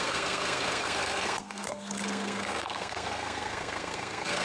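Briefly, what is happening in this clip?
Plastic toys (a model airliner, a toy truck, a small toy plane) cracking and snapping under a car tyre, in several separate crushes one after another. A car engine runs steadily underneath.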